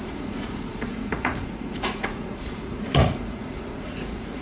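Plastic pry tool working under a smartphone battery to lift it from the frame: a few faint clicks, then one sharp click about three seconds in.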